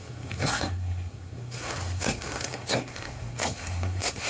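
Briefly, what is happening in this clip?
Hands squishing and stretching glossy slime mixed with foam beads: irregular sticky clicks and pops.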